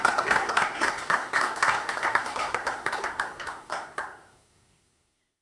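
Hand clapping from a small audience, several sharp claps a second, dying away about four seconds in.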